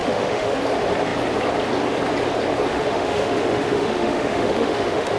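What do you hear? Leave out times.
Steady rushing of circulating water in a large aquarium tank, with a faint low hum underneath.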